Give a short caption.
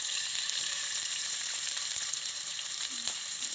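Salmon pieces sizzling as they fry in a little hot oil in a non-stick pan.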